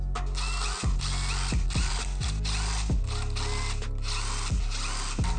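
DeWalt cordless drill spinning oil pan bolts out of a Toyota 1FZ-FE engine in short runs, its whir starting about half a second in, with a hand ratchet working bolts just before.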